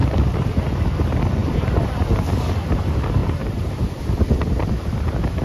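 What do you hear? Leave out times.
Wind buffeting the microphone from a moving car, over a steady low rumble of the ride.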